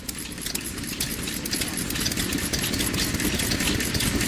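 ARCO Type GH 2 hp single-cylinder hit-and-miss farm engine running, a low engine rumble under a rapid, irregular clicking and clatter of its exposed valve gear and ignition parts, growing steadily louder.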